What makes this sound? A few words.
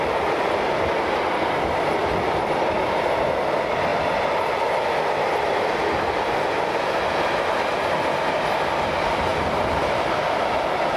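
freight train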